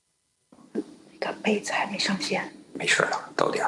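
A person's voice speaking quietly, starting just under a second in and cutting off abruptly at the end.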